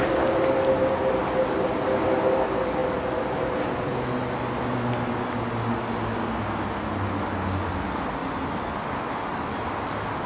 대한민국 서울특별시 서초구 우면동 627-1 - Rural Area, Umyeon-dong, Night
Rural Area, Umyeon-dong, Night, automobile passing by
우면동 주택가, 밤, 오토바이